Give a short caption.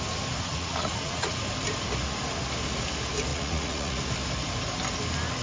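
Chicken and eggs sizzling on a flat-top steel griddle over a steady rushing din, with a few light metal clinks scattered through as tongs and steel lids touch the plate.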